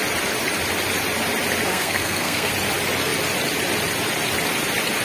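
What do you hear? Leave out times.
Steady, even hiss of shallow water flowing over a sandy, pebbly bed.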